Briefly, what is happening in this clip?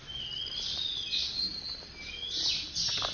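Birds chirping and twittering without pause in quick, high overlapping phrases, over a faint low steady hum.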